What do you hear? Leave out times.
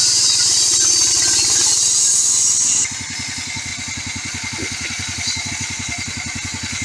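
Portable band sawmill cutting a log: its small petrol engine runs under load while the band blade hisses loudly through the wood.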